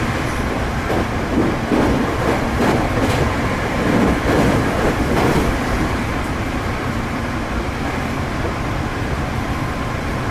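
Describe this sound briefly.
Hankyu 8300 series electric train (late-batch, Toyo GTO-VVVF) running at speed, heard inside the car.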